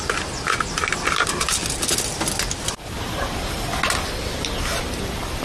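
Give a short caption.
Small screwdriver backing screws out of a plastic power strip's back cover.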